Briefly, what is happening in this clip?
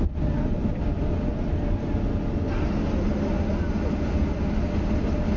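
Steady drone of a bus's engine and road noise heard from inside the cabin while it drives along at speed.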